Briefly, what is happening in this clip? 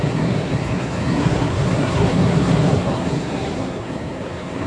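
Sea waves breaking and washing in over a rocky, boulder-strewn shore, rising and falling in swells.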